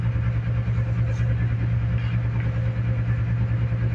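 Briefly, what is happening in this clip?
A steady low hum that does not change, with a couple of faint ticks.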